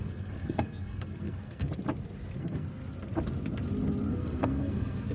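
Car driving on a rain-wet road, heard from inside the cabin: steady low engine and tyre rumble with a few light ticks scattered through it.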